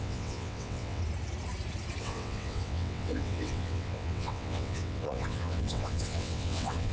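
Insulated steel water bottle held under pond water, filling with a gurgle; in the second half it is lifted out and water drips and plops off it back into the pond in a quickening string of drops. A low steady rumble runs underneath.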